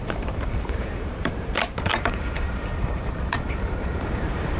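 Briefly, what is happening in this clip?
A single shot from a Hämmerli 850 AirMagnum CO2-powered .177 bolt-action air rifle: a sharp crack.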